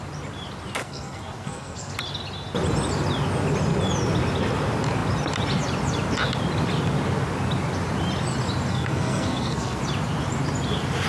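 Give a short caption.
Outdoor lakeside ambience: small birds chirping and singing over a steady low hum.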